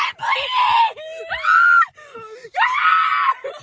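A young woman's voice screaming three times in quick succession, high-pitched, each scream about half a second to a second long; staged, play-acted screams rather than real fright.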